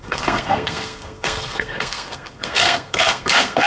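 Garlic being ground into a paste with salt: a series of short scraping, grinding strokes, louder near the end.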